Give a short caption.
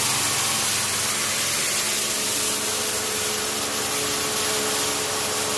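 Steady machine hum with an even hiss over it, unchanging throughout: the ambient drone of an underground subway platform.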